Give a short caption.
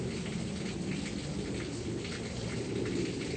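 Pond water splashing and trickling, a steady patter of many small splashes, where carp and goldfish churn the surface.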